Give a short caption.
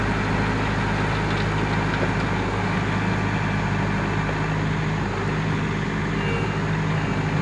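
Compact diesel tractor engine running steadily under load while dragging a land plane, with gravel crunching and scraping under the tyres and the plane's blades.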